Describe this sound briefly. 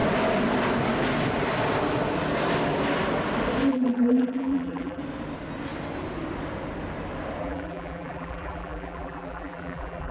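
Airbus A220 jet passing low overhead on final approach: the turbofan noise swells and a whine falls in pitch as it goes over.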